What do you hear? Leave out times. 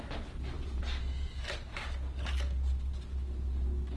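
Small metal clicks and handling rustles as spring-loaded alligator clips are fastened onto wire and an iron anode at a plastic tub, over a steady low hum.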